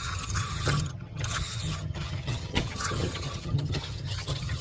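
Spinning reel being cranked, its gears ticking, over a low rumble of wind and water.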